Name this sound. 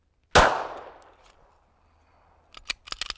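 pistol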